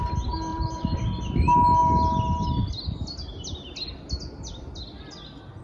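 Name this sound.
crossing bell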